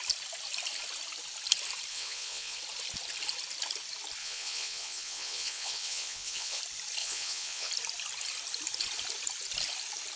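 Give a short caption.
Underwater ambient noise heard through the boat-mounted camera's underwater microphone: a steady high hiss of moving estuary water with scattered faint clicks and crackles. No whale calls stand out.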